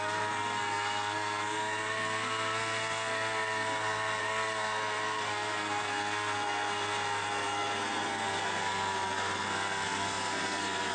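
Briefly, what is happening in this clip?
Moped engine running at a steady cruising speed, its pitch rising and falling only slightly.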